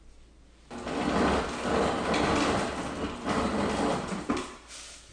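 Refrigerator door ice dispenser running and pouring crushed ice that clatters into a glass measuring cup. It starts about a second in and stops near the end.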